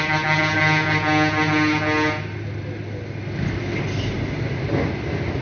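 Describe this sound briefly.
Truck horns honking as trucks drive past, with engine and road noise between.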